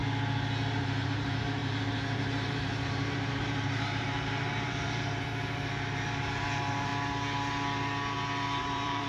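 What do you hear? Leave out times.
Vintage tractor's engine and a pull-type forage harvester running steadily while chopping standing corn for silage: a constant mechanical drone with a steady hum.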